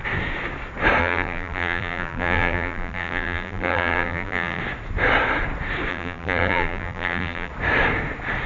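A runner's heavy breathing while running: regular puffs of breath, a little over one a second.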